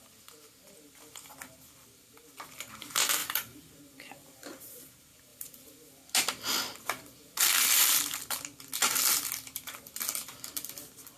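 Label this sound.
sewing machine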